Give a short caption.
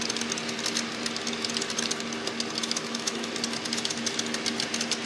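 HO scale model freight train running past: steady hum of the locomotive motors with rapid light clicking of the cars' wheels over the rail joints.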